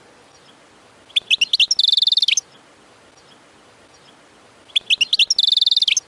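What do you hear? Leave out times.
A wild European goldfinch sings in bursts of rapid, high twittering.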